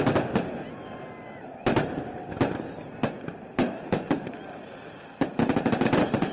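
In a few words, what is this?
fireworks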